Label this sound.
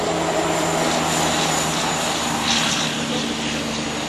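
vehicle engine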